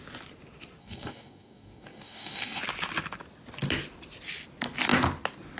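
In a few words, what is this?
beads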